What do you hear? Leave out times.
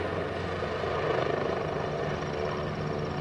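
A medical helicopter's turbine engines and rotors running loud and steady as it lifts off a rooftop helipad and climbs away.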